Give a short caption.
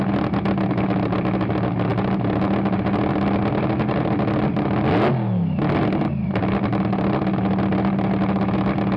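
Supercharged nitro-burning V8 of a front-engine AA/FD dragster running at a loud, steady cackle, fire spitting from the open headers.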